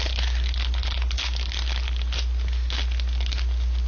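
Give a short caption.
Plastic ice-bar wrapper being torn open and peeled back, crinkling in quick irregular crackles, over a steady low electrical hum.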